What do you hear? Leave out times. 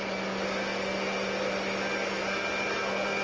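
Countertop blender puréeing guacamole thinned with water into a sauce.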